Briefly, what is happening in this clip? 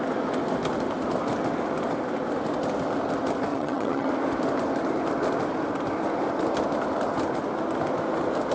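O gauge model boxcars rolling past on three-rail track: a steady rolling rumble of metal wheels, peppered with many light clicks.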